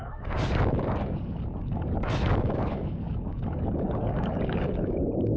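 A jumper and a hand-held camera plunging off a jetty into the sea: a loud splash on hitting the water, a second splash about two seconds in, and a steady muffled rumbling of water while the camera is under the surface.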